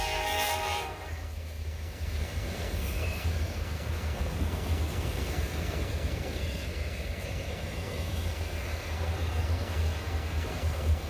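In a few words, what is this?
freight train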